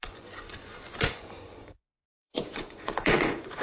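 Papercraft materials being handled on a tabletop: rustling and light tapping, with one sharp click about a second in. The sound cuts out to dead silence twice.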